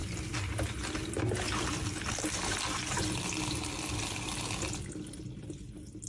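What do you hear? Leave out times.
Kitchen tap running onto kale leaves in a plastic drainer basket over a stainless steel sink.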